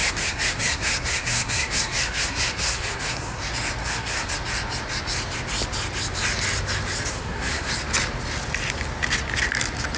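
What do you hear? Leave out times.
Hand sanding along the edge of a polyurethane quarter-window louver, steady quick back-and-forth scraping strokes, scuffing the tape line so the 3M mounting tape will adhere.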